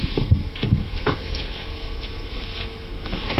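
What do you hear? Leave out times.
Newspaper being handled at an office desk: an irregular run of soft thumps and knocks with light rustles, over a steady low hum.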